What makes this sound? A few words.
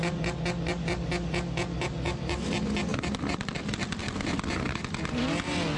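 race car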